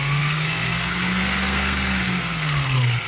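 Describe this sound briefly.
Brushless motor of a Parkside Performance PWSAP 20-LI B2 cordless angle grinder, test-running on a replacement sensorless brushless motor control board as its speed potentiometer is turned.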